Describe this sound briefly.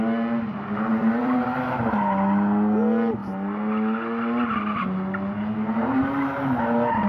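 Toyota Verossa's 1G-FE two-litre straight-six engine revving up and down over and over as the car drifts, with tyres squealing and skidding on the asphalt.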